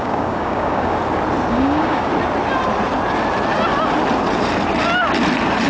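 Plastic sled sliding down packed snow with a steady hiss that slowly grows louder as it comes closer. A child gives short high squeals about four and five seconds in.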